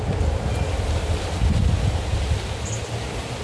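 Wind buffeting the microphone, a low rumble that swells with a gust about halfway through.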